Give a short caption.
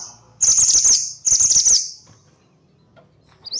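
Minivet calling.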